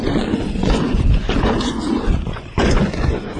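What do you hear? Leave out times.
Mountain bike riding fast over a dirt forest trail: a steady rumble of wind and tyre noise with knocks and rattles as the bike hits bumps.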